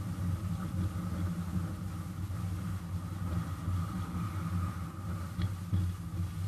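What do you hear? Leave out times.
Engine of a ride-on miniature railroad locomotive running steadily under way, pulling a loaded passenger train: an even, low-pitched drone.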